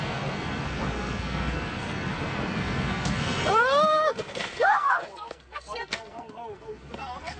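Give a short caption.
Inside a moving minivan driving onto a ferry's car deck: steady road and engine rumble with a few short knocks.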